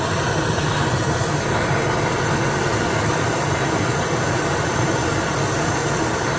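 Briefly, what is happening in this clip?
Two handheld gas torches held side by side, burning with a steady hiss, heating steel red-hot to anneal it before straightening.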